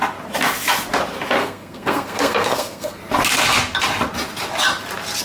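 Plastic washing machine door frame and ring being pried apart and handled on a wooden table, table knives wedged in its clips: a string of clicks, knocks and rattles, with a longer scraping sound about three seconds in.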